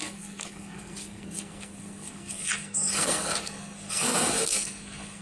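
Homemade quadcopter's brushless motors running on the ground with a steady hum, broken by a few sharp clicks and two short, louder rushes of noise about halfway through.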